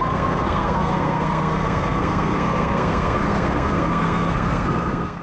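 Police car siren holding a high, slightly wavering tone over steady wind and engine noise from a moving motorcycle; everything cuts off abruptly near the end.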